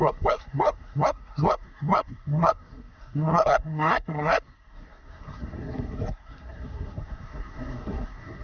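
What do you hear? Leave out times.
Canada goose honking.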